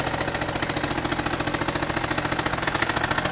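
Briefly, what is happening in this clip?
Minarelli 50 cc two-stroke scooter engine idling steadily through an aftermarket expansion-chamber exhaust, with a rattly two-stroke beat.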